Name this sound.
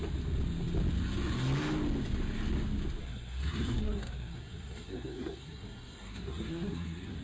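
car engine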